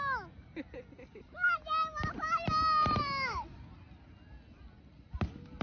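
Aerial fireworks bursting: several sharp bangs, a cluster about one and a half to two and a half seconds in and two more near the end. Over them, a high voice calls out in two long drawn-out 'ooooh's that fall in pitch at the end.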